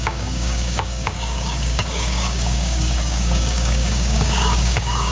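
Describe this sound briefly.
Chopped parsley and scallions sizzling steadily in hot oil in a nonstick skillet while being stirred, with a few sharp clicks scattered through.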